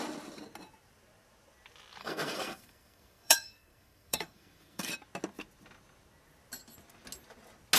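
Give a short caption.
Small camping lantern being taken apart and reassembled by hand: two longer scrapes of metal parts turning against each other.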